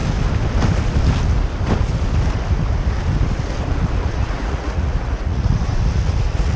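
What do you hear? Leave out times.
River rapids rushing and splashing around a canoe in a steady churning hiss, with wind rumbling on the microphone underneath.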